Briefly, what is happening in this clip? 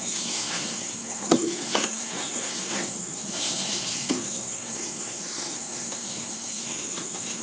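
Steady high-pitched insect chirring, with scattered sharp snaps and rustles of footsteps and brush as a bamboo pole is carried through the undergrowth.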